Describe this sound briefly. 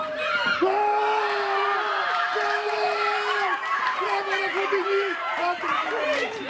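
Several high-pitched young women's voices shouting and cheering together in celebration of a goal, with long held calls overlapping.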